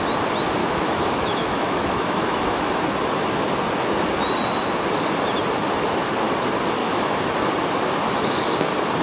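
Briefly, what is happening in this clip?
Blue-and-white flycatcher singing short whistled phrases, faint under a loud steady rushing noise.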